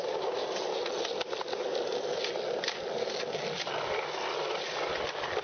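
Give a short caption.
Skateboard wheels rolling over a concrete sidewalk: a steady rumble, broken by a few sharp clicks.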